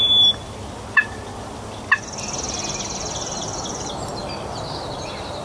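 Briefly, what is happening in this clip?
Wild turkey calling.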